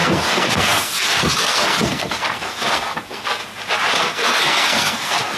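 Plastic wrap crackling and cardboard and polystyrene packing rubbing and knocking as a heavy battery is lifted up out of its box: a steady rustling broken by many short knocks.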